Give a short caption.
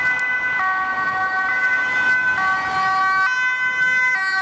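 Dutch ambulance two-tone siren, alternating steadily between a high and a low pitch.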